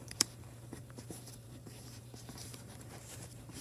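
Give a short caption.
Thick, many-layered origami paper being folded and pressed flat by hand against a tabletop: faint scratchy rustling and small ticks.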